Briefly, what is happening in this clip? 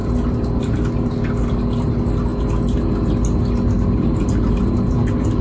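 Water dripping and trickling steadily into a water-filled tub, with a faint steady hum underneath.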